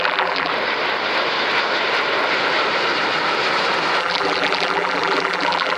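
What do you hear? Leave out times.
Boeing 787-9 airliner passing low on final approach with its landing gear down, its two turbofan jet engines giving a steady, even rushing sound.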